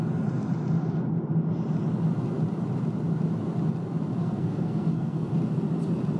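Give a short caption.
Passenger aircraft cabin noise in flight: a steady rushing drone of engines and airflow with a strong low hum underneath.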